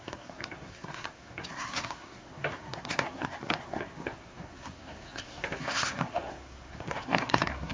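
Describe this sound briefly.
Silicone spatula stirring and scraping thick lemon custard cream around a stainless steel saucepan over the heat, with irregular sticky slaps and clicks as the cream thickens on the stove.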